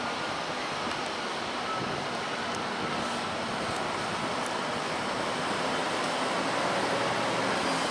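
Fendt tractor diesel engines running steadily under load while buckraking and rolling grass on a silage clamp. The engine noise is a loud, even rush with a faint hum and gets a little louder in the second half.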